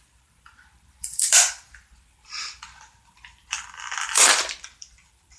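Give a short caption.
Small cardboard candy box being pried open by hand: a series of sharp snaps and tears as its glued flaps come apart.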